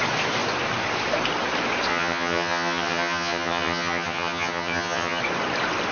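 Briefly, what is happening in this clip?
Heavy rain falling steadily: a dense, even hiss with scattered taps of single drops.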